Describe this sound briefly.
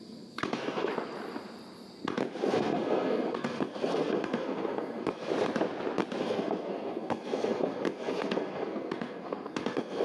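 Argento "Fiori" 36-shot firework battery firing.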